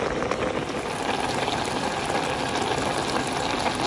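Pots of vegetables in water at a rolling boil: a steady bubbling.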